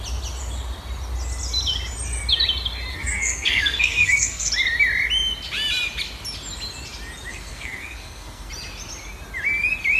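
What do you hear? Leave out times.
Several songbirds singing and calling.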